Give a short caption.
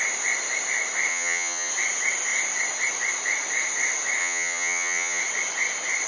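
Night chorus of jungle insects: a steady high-pitched drone over a rapid, even pulsing trill.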